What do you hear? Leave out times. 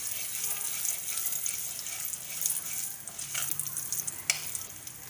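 Urad dal and mustard seeds frying in hot coconut oil for a tempering, a steady sizzle stirred by a spatula, with a few sharp pops and clicks.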